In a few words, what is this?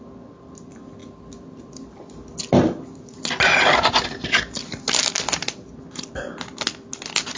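plastic wrapper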